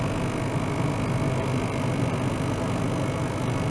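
Small ultrasonic cleaning bath running: a steady low hum with a faint, steady higher tone above it.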